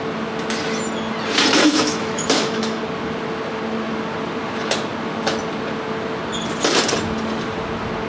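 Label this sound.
train door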